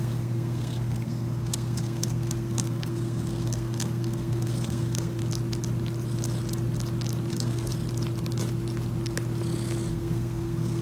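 Long-haired cat purring steadily while suckling on a sheepskin rug as if nursing, with many small clicks and smacks from its mouth working the wool.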